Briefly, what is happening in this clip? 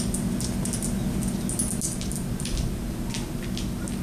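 A dog's toenails clicking irregularly on a hard floor as it walks about, over a steady low room hum.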